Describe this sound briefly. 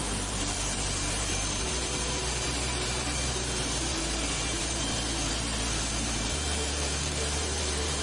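Electric hair clippers buzzing steadily as they cut short hair.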